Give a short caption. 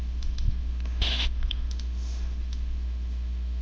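A few sharp computer mouse clicks and two brief scratchy rustles, over a steady low electrical hum.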